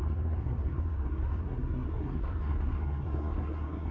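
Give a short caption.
Steady low rumble of a car driving at road speed, heard from inside the cabin: engine and tyre noise on the road surface.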